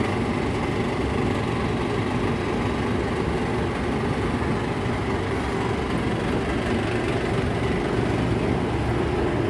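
Steady low rumbling background noise of a large supermarket hall, with no distinct events.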